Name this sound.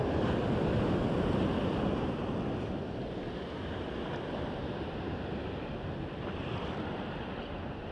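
ocean surf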